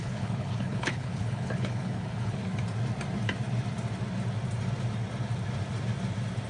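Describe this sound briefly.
A steady low machine hum, with a few light clicks of a rice paddle against a rice cooker's inner pot.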